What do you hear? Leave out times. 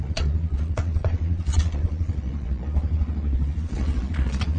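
A motor running steadily with a low rumble, with scattered light clicks and taps over it.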